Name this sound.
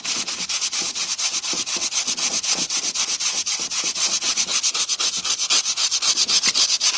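brush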